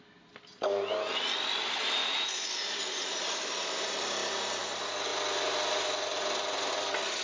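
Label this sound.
chop saw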